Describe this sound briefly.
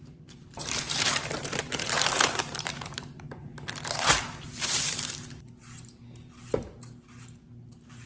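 Kitchen handling sounds: parchment paper and plastic wrap crinkling and rustling with scattered knocks of a wooden rolling pin on the counter.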